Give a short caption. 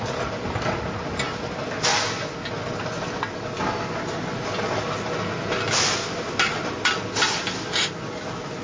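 Irregular sharp clanks of steel shovel blades being struck and formed, over a steady din of workshop machinery.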